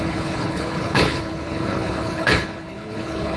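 Three sharp bangs about a second and a quarter apart, over a steady low hum.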